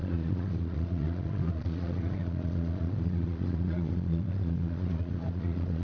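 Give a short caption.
A steady low rumble, with indistinct voices of people talking faintly over it.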